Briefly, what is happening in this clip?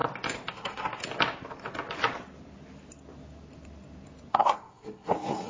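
Small wooden drawers and doors of a jewelry armoire being slid open and shut by hand: irregular wood-on-wood scraping with sharp knocks and clicks as they stop or close.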